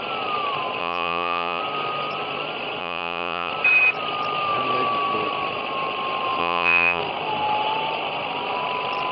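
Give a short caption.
Radio-link static.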